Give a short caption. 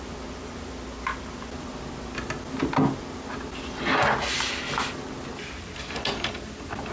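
Plastic and metal parts of an HO scale model steam locomotive being handled and fitted by hand.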